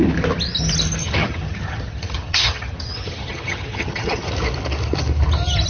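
Rustling and crinkling of a thin plastic bag of biscuits, with handling noise and a sharp click about two seconds in.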